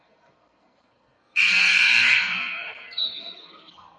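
Gymnasium scoreboard horn blaring once, starting suddenly about one and a half seconds in, holding for about a second, then fading. A short high tone follows near the end.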